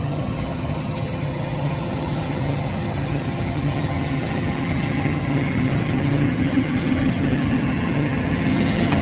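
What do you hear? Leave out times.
Excavator's diesel engine running steadily.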